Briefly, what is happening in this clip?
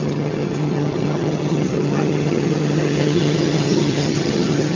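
ER9M electric multiple unit pulling into the platform: a steady rumble of wheels on rails that grows louder as the carriages come alongside.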